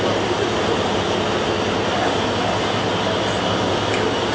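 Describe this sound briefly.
Standing King class steam locomotive simmering: a steady hiss over a low drone.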